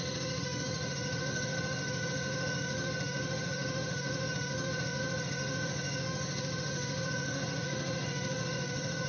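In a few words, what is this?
disc repair machine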